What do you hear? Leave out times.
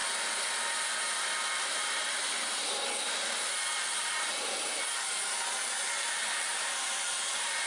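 Band saw with a half-inch blade running and cutting a curve through a pressure-treated pine board: a steady, loud saw noise with a strong high hiss.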